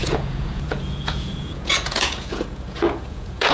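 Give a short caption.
Cardboard laptop box handled on a desk.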